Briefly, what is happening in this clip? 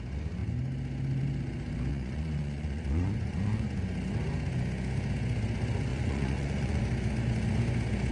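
Off-road 4x4 vehicle's engine revving in repeated surges.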